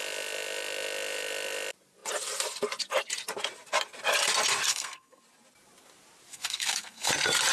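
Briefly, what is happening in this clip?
Rusty small steel saw parts clinking and rattling against each other and a glass bowl as they are handled.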